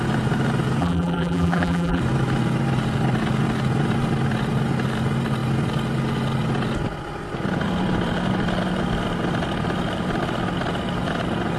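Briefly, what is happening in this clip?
Lathe running with a steady machine hum.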